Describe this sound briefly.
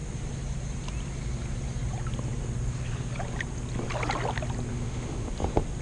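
River water sloshing and lapping around a wading angler, over a steady low rumble, with a few faint clicks from the spinning reel as the lure is retrieved.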